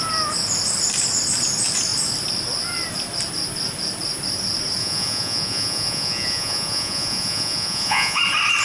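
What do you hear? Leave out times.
Mother cat and kittens calling back and forth: short rising-and-falling chirps and mews scattered through.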